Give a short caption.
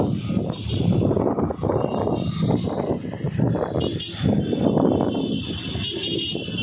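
A motorcycle riding along at a steady pace: engine and road noise, loud and continuous, with a thin high whine that comes and goes.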